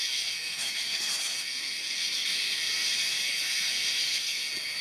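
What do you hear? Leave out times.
Steady, high-pitched chorus of crickets and other night insects, several shrill tones held without a break.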